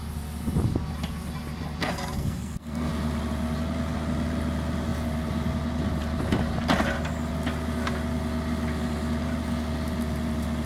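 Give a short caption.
Diesel mini excavator running steadily with a held whine over the engine hum as the bucket digs into soil, with a few sharp knocks of the bucket and arm.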